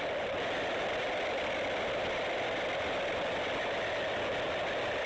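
Radio-controlled camera car driving over bumpy asphalt: a loud, steady, rough noise of its motor, drivetrain and wheels, picked up by the camera's microphone on the car itself.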